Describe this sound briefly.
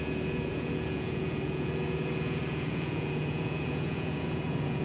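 Hidromek HMK 102 backhoe loader's diesel engine running steadily under working load.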